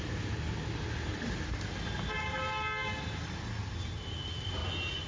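A vehicle horn honks once, a steady note lasting about a second, about two seconds in, over a steady low rumble of traffic.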